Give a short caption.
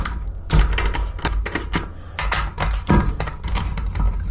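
8mm socket on a T-bar being worked on the bolts under a motorcycle rear fender: irregular metal clicks and clinks of the tool and the loosening bolts.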